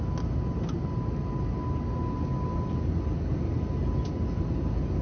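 Airliner cabin noise during the climb: the steady low roar of the engines and rushing air, with a thin steady tone held above it. A few light clicks come in the first second and again about four seconds in.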